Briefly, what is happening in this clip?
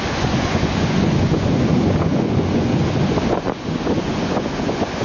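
Ocean surf breaking and washing up the beach, with wind rumbling on the microphone; the level swells and dips as the waves come in.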